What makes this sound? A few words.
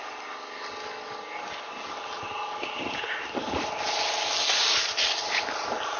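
plastic bag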